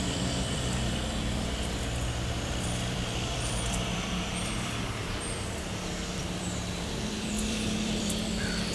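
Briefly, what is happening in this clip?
Steady low engine drone, an idling motor running without change of speed.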